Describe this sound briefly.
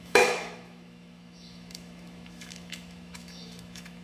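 Crisp potato sticks being scattered and pressed by hand onto a foil tray, giving light scattered clicks and crackles.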